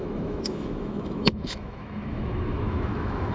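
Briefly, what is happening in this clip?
Steady rumble of road traffic on the bridge deck overhead, with a low hum and a few sharp clicks.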